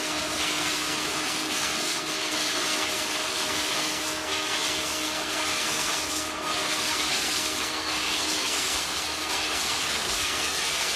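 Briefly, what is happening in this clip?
An upright vacuum cleaner is knocked and set down a few times.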